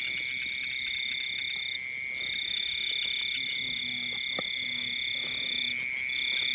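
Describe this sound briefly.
Night chorus of frogs and insects.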